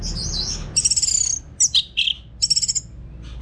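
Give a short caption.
Orange-headed thrush singing.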